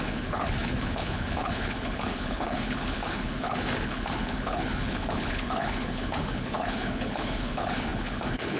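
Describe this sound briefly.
Standing class 52 steam locomotive letting off steam.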